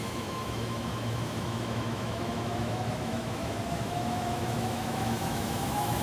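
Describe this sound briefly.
Keihan 3000 series electric train pulling out of the station, its traction motors giving a whine that climbs in pitch as it accelerates, over the rumble of the wheels on the rails.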